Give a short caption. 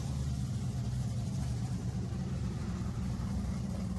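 Stadium Super Truck's V8 engine running just after starting, idling with light throttle as the truck creeps out of a shipping container. The level swells a little a few times as the throttle is opened.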